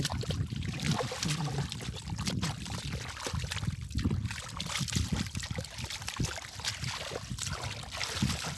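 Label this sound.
mud squelching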